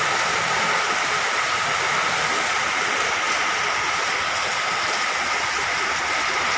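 Heavy rain and a steady stream of water pouring from a rooftop drain spout, a constant rushing splash.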